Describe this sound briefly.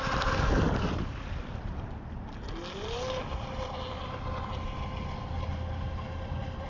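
Brushless electric motor of an RC jet boat whining over the water.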